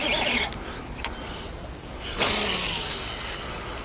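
Fishing rod and baitcasting reel handled during a lure cast: a short rush of noise at the start, a single sharp click about a second in, and a second, longer rush about halfway through that fades away.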